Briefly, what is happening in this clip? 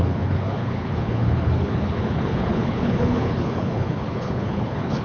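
Steady outdoor background noise.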